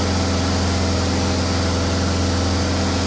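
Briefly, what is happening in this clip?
Steady drone of a Glasair I RG's single piston engine and propeller, heard inside the cockpit in flight: a deep even hum with a few steady higher tones above it.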